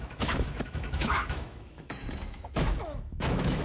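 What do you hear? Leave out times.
A hand-to-hand fight between two men: a rapid run of punches, thuds and crashes of bodies and furniture.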